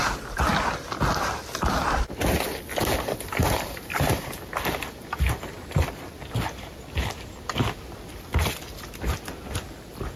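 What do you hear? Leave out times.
Hiker's footsteps on a dirt forest trail.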